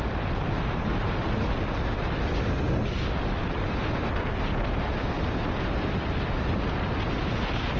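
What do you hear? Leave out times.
Steady, loud wind noise buffeting an action camera's built-in microphone on a motorcycle ridden at about 75 km/h, drowning out the engine.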